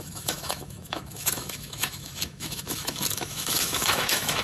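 A sheet of paper being handled, rustling with scattered sharp crackles and taps that grow busier after about three seconds. A faint steady low tone runs underneath.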